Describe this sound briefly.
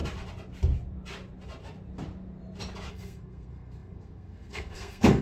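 Tennis ball knocking off a cricket bat, tiled floor and wooden door in a small hard-walled room: a series of sharp, irregular knocks with a short echo.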